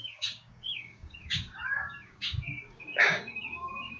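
Small birds chirping: a run of short, quick chirps and whistled notes, with a few harsher calls about once a second.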